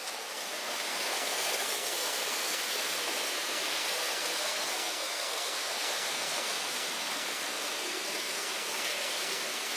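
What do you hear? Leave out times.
Several Lego toy trains running at once on plastic track: a steady, dense rattle and whir of small motors and wheels.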